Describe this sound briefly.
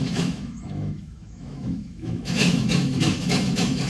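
Wood shavings rustling and crunching under a young pig's trotters as it walks about the pen, in bursts.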